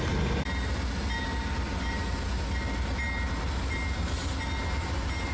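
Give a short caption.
Amtrak GE P42DC diesel locomotives, V16 engines, idling with the train standing at the platform: a steady, loud low rumble. A string of short high beeps repeats over it through the first two-thirds.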